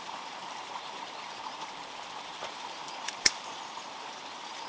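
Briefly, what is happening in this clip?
Steady rushing of stream water, with a dozen or so sharp snipping clicks at irregular intervals as a plant is trimmed.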